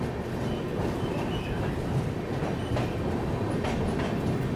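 Passenger coach of a moving express train heard from its open door: steady wheel-on-rail rumble with a few sharp clacks over rail joints about three and four seconds in.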